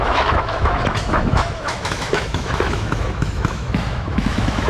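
Paintball players running, with quick footfalls and gear rustling and knocking, then a single sharp crack of a paintball marker firing near the end.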